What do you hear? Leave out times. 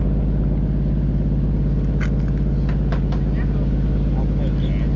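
Fishing trawler's inboard engine running steadily, a loud low drone with several held tones.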